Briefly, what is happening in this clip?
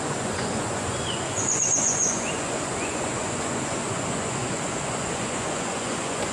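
Tropical forest ambience: a steady high insect drone and scattered short bird chirps over a constant soft background hiss.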